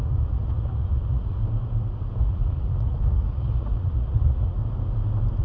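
Steady low rumble of a car driving on a wet city street, heard from inside the cabin: engine and tyre noise with a light hiss from the wet road. A short sharp click right at the start.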